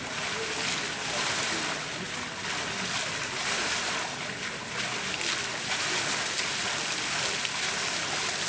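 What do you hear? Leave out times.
Ground-level fountain jets splashing onto wet paving.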